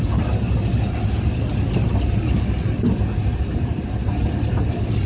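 Fishing boat's engine idling with a steady low rumble.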